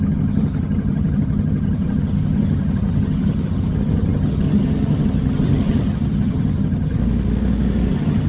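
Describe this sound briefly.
Can-Am Outlander XMR 1000 ATV's V-twin engine with a Big Gun aftermarket exhaust, running along a trail.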